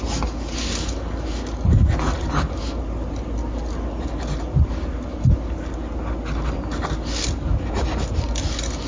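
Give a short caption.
Pencil sketching on paper: faint, continual scratching strokes of varying length. A few low thumps stand out above it.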